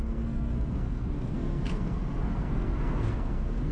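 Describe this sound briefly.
BMW E36 323i's 2.5-litre straight-six engine, heard from inside the cabin, revving up and down as the car is driven hard through a course of bends, with road and tyre noise underneath.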